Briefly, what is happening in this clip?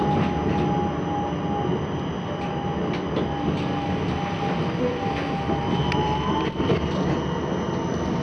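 Electric tram running on street track, heard from inside: the whine of its traction motors glides down and up in pitch with speed over a steady rumble of the wheels on the rails.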